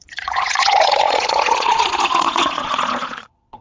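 Water pouring for about three seconds and stopping abruptly. Near the end comes a short click, followed by a faint, steady ringing tone.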